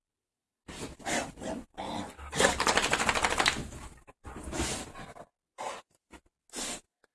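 Freshly bathed dog rubbing and rolling on a bed's comforter: bursts of fabric rustling and scuffling, loudest from about two to four seconds in, then a few short scuffs.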